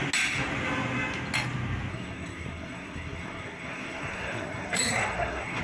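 Hammer blows on the steel universal-joint yoke from a Maruti Suzuki Eeco's propeller shaft, resting on an anvil block, to drive out the old universal-joint cross. Four sharp ringing metal strikes, the first the loudest, two close together at the start and two more later.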